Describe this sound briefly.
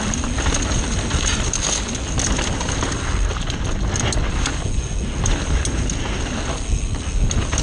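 Wind rushing over the camera microphone and tyres rumbling over a dirt trail on a fast mountain-bike descent, with the bike clicking and rattling over bumps.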